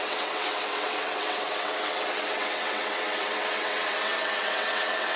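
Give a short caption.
Small outboard motor running steadily at cruising speed, driving a flat-bottomed boat across a lake.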